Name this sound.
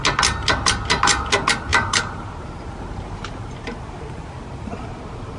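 hydraulic press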